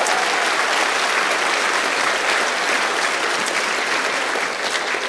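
Audience applauding and cheering, with a few whoops at the start, dying down near the end.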